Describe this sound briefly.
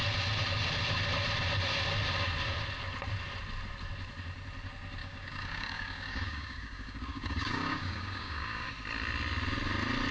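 Trail motorcycle engine running under way, the revs rising and falling with the throttle and gear changes.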